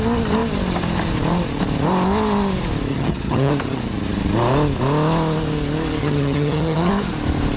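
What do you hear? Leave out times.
Suzuki RF600 inline-four motorcycle engine powering an off-road buggy, revving up and down over and over as it is driven.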